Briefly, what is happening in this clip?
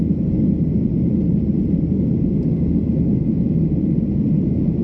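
Jet airliner cabin noise: the engines and rushing air heard from inside the cabin at a window seat, a steady low rumble.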